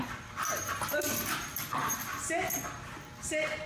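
Miniature bull terrier whimpering in short high whines, about one a second, with a few sharp clicks between them.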